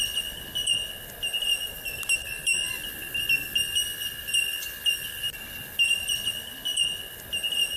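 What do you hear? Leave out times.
Steady insect chorus.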